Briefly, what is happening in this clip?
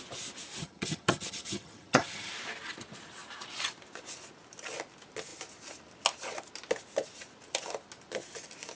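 Paper and cardstock being handled on a tabletop: sheets and mats sliding, rustling and being set down, with many sharp clicks and taps throughout.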